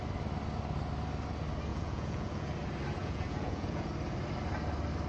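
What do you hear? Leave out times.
Heavy diesel engines of a tipper truck and an asphalt paver running steadily, a constant deep hum.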